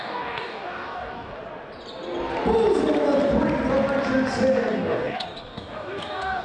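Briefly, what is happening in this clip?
Live gym sound of a basketball game.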